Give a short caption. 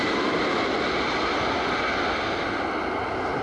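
Boeing 767-300ER twin-jet airliner on final approach passing low overhead.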